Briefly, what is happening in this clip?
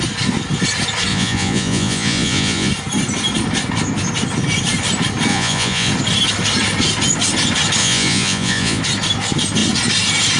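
Komatsu D41PX crawler bulldozer working: its diesel engine running under load with a continuous high metallic squeal and clatter from the steel tracks.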